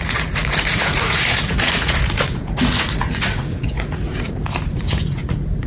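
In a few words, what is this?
card sleeve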